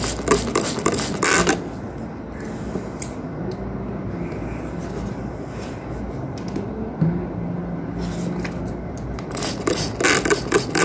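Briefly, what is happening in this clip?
Scrubbing and scraping strokes as caked dust is cleaned off a laptop CPU heatsink with alcohol, coming in several runs of quick strokes with quieter handling noises between.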